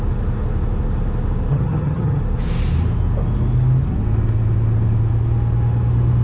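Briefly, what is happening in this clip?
Interior of a city transit bus under way: steady engine and road rumble.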